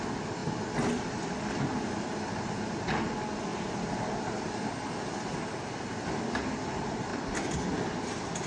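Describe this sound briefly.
Doosan crawler excavator running steadily under load, with clanks and knocks now and then as it works a huge stone block into a dump truck's steel bed.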